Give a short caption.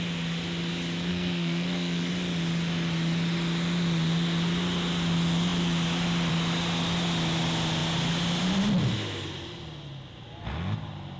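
Super Farm pulling tractor's turbocharged diesel engine under full throttle on a pull.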